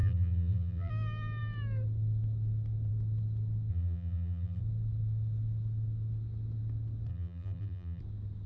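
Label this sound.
cat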